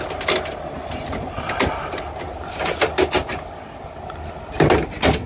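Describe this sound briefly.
Wall-mounted split air conditioner's indoor unit blowing air with a steady hiss. Scattered sharp clicks and knocks sound over it.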